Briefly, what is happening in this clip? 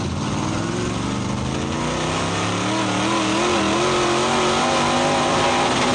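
Dirt late model race car's V8 engine at full throttle, heard from inside the cockpit.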